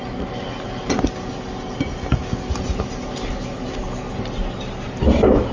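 Scattered light knocks and clinks of a bowl and chopsticks being handled on a table, with one much louder thump near the end.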